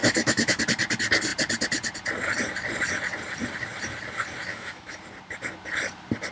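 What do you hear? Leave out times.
Graphite pencil scratching on paper in rapid back-and-forth shading strokes, filling in a drawn circle; the strokes thin out and come more separately at times.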